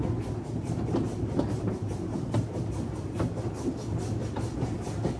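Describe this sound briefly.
Steam train running, heard from a passenger carriage window.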